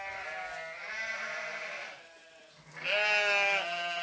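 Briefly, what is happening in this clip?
Several sheep bleating, overlapping quavering calls at different pitches.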